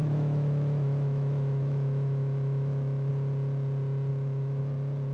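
Motorcycle engine running at a steady cruise as the bike is ridden, heard from an on-bike camera; the pitch dips slightly about half a second in as the throttle eases, then holds.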